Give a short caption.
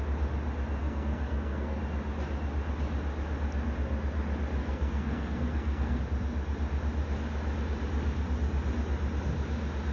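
Diesel locomotive engine running with a deep, pulsing drone as it hauls a passenger train into the platform.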